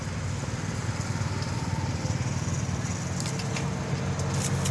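A motor vehicle engine running steadily, its low hum growing a little louder partway through, with a few faint clicks near the end.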